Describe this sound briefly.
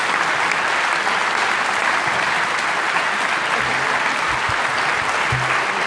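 Large audience applauding steadily, many hands clapping.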